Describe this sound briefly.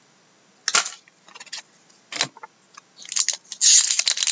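A hockey card pack's wrapper being torn open and crinkled: a few short rustles.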